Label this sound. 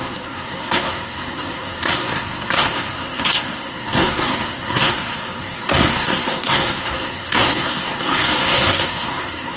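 tool strikes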